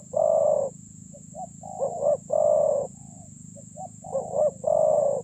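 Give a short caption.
Spotted dove cooing.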